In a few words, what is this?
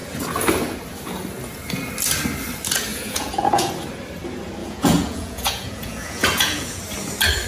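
horseshoe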